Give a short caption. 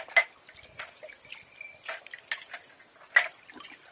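Hands-on cooking sounds: sharp clicks and taps of utensils and dishes being handled and stirred, with a few brief splashes of liquid being poured.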